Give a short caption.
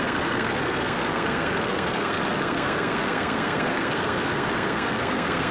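Longboard wheels rolling steadily over coarse asphalt, heard close up: a loud, constant road roar.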